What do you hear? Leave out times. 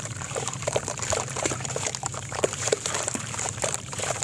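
Hands crumbling and squeezing soaked sand-cement blocks in a plastic basin of water: continuous, irregular wet squelching and sloshing, with brief lulls between handfuls.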